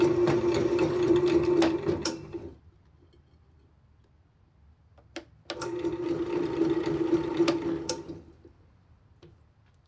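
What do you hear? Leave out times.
Benchtop drill press running steadily with a constant motor hum, its bit working into a hardened steel linear-bearing carriage to spot a centre divot.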